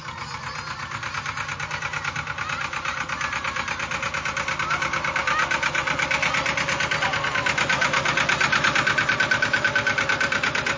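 Small farm tractor's engine running as it pulls a loaded trailer, a fast, even chugging that grows louder as the tractor comes close and passes.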